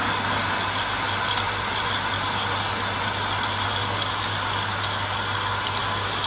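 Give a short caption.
Mamod SE3 toy steam engine's brass boiler heating over its square brass methylated-spirit pot burner, the water coming up to the boil: a steady hiss and simmer with a few faint clicks.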